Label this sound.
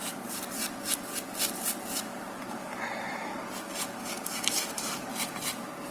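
brush on fabric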